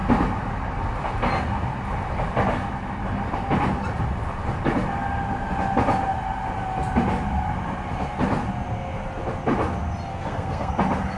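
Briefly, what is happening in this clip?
Onboard running sound of a JR E233-5000 series electric train, heard inside a motor car at speed.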